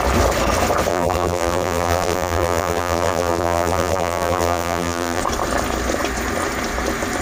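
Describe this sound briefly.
Beef seaweed soup (miyeokguk) at a rolling boil in a stainless steel pot: a dense bubbling full of small pops.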